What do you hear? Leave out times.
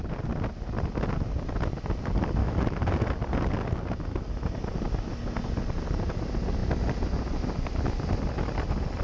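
Wind buffeting hard on the microphone of a camera on a motorcycle riding at road speed, with the bike's engine running underneath. The noise is steady and loud, with constant gusty fluttering.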